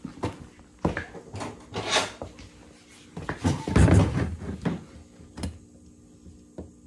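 Small metal parts clicking, tapping and scraping as the cover screws are put back into an old GM starter solenoid, a run of irregular knocks with a louder clatter about halfway through.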